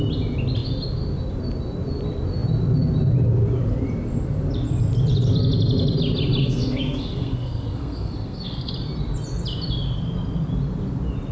Borbeck - Mitte, Essen, Deutschland - essen, schloß borbeck, path under trees
Im Schloßpark Borbeck auf einem Weg unter Bäumen. Die Klänge der Vögel an einem sonnigen, leicht windigem Frühlingstag. Ein tiefsonoriges Flugzeug kreuzt den Himmel.
In the park of Schloß Borbeck on a path under trees. The sounds of the birds at a sunny but windy spring day. A plane is crossing the sky.
Projekt - Stadtklang//: Hörorte - topographic field recordings and social ambiences